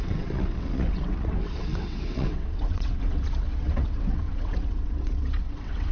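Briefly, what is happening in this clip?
Steady low rumble and sea noise aboard a small fishing boat.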